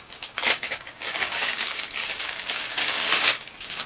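Thin plastic packaging bag crinkling in the hands as a power cable is pulled out of it. It starts about half a second in and stops shortly before the end.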